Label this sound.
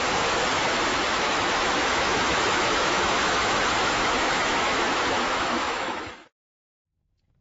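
water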